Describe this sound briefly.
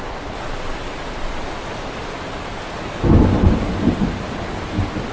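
Steady rain hiss.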